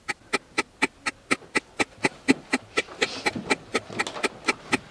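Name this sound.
ticking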